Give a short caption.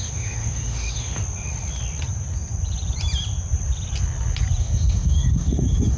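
Rural outdoor ambience.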